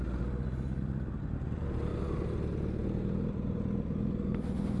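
Motorcycle engine running at a steady pitch while being ridden.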